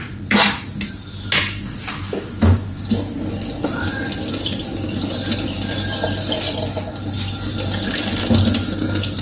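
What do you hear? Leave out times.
A few sharp knocks and scrapes as a papaya is peeled with a kitchen knife.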